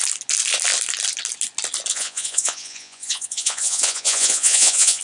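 Memo pad paper crinkling and rustling as the pads are handled, in a run of short scratchy rustles that ease off briefly midway and pick up again.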